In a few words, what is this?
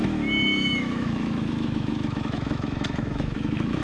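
motorcycle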